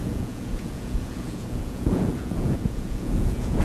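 A low, steady rumbling noise with faint rustles, of the kind a body-worn microphone picks up from the wearer's clothing and movement as he walks.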